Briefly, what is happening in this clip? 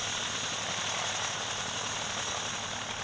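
The twin Pratt & Whitney R-1830 Twin Wasp radial engines of a Consolidated PBY Catalina amphibian running on the ground, a steady, rough drone.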